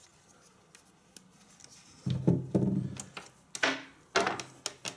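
Handling noise from cables and packaging moved about on a wooden tabletop. It is quiet at first, then about two seconds in comes a run of knocks, rubs and scrapes.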